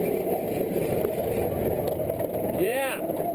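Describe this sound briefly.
An inverted steel roller coaster train climbs its lift hill with a steady, loud rumble.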